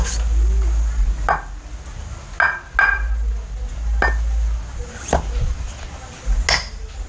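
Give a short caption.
Sharp knocks of a rod ramming soil down into a paper firecracker tube that stands on a stone slab.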